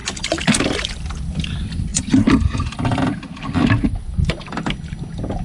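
Scattered knocks and thuds from handling gear and catch in a small fishing boat, the loudest about two seconds in, over a low steady background of water sounds against the hull. The knocks come as a squid is taken off the handline and dropped into a basin.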